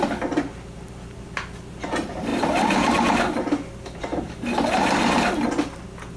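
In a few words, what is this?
sewing machine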